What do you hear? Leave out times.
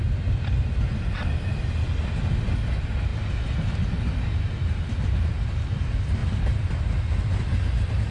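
Double-stack intermodal freight train's well cars rolling past: a steady, heavy rumble of steel wheels on rail.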